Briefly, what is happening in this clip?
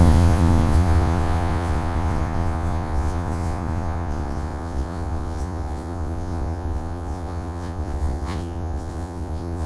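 Wind chimes ringing.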